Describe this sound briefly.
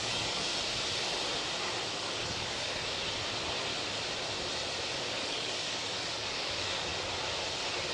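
Boeing 757-200 jet engines at taxi power.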